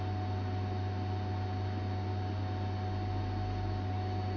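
The air pump of a Metcal HCT2-120 hot air rework station running steadily, a low hum with a hiss of air, blowing unheated air through the handpiece in its stand to cool it down after the heater has switched off.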